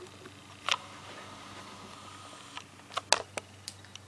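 Handling noise from a handheld video camera as it is moved down to table level: a knock about a second in, a faint steady whir, then a few sharp clicks and taps near the end.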